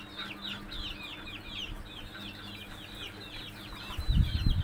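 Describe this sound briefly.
Backyard chickens clucking, over a constant stream of quick, high, downward-falling peeps.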